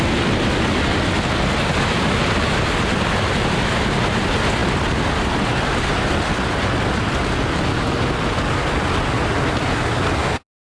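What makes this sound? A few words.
wind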